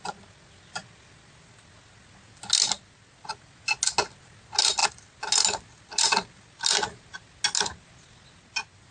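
Socket ratchet clicking in short bursts, about one every two-thirds of a second, as it tightens the nut on a connecting rod's big-end cap. A few faint metal clicks come first, as the nut is fitted by hand.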